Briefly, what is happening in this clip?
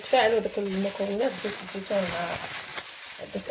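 Thin plastic bag crinkling as it is handled over the mouth of a pot, with a woman's talking over much of it.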